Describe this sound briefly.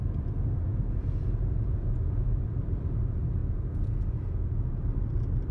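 Steady low road and engine rumble heard inside the cabin of a moving car, with a faint steady hum on top.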